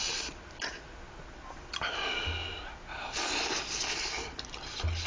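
A man's airy, hissing breaths through the mouth as he eats spicy tteokbokki and reacts to the heat, coming in several bursts, with one sharp click a little after half a second in.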